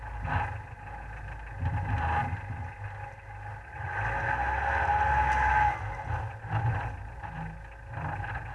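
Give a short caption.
Off-road 4x4 engine running at low revs while the vehicle crawls over rough forest ground, with repeated knocks and rattles from the body and suspension.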